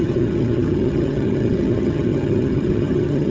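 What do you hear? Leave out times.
Gas furnace firing, a steady low rumble, while its gas valve's outlet pressure is turned down toward 3.5 inches of water column.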